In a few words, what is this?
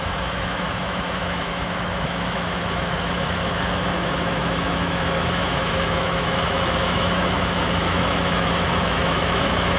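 tractor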